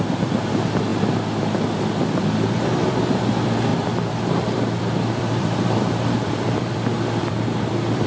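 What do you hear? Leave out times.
Cessna 172R's four-cylinder Lycoming engine and propeller droning steadily, heard inside the cockpit, with air rushing past.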